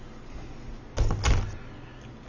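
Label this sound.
knocks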